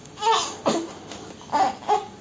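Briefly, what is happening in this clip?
A baby fussing and babbling in the pram.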